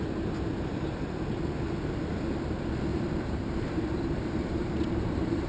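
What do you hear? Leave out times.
A boat's motor running steadily under water and wind noise.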